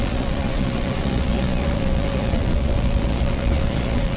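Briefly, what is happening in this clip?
Volvo B7RLE single-deck bus heard from inside the saloon while cruising at steady speed: a low engine and road rumble with a steady high whine from its ZF automatic gearbox, which is loud on this bus.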